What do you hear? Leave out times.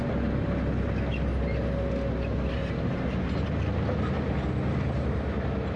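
Caterpillar D6R LGP bulldozer pushing earth with its blade, its diesel engine running steadily under load over the clanking of its steel tracks.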